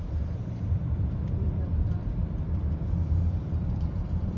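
Steady low rumble of a car on the move: engine and road noise heard from inside the cabin.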